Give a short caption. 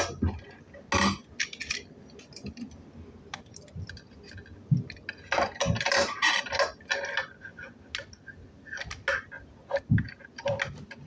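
Plastic toy train parts and a metal screwdriver clicking and clattering as the engine is taken apart by hand: irregular sharp clicks.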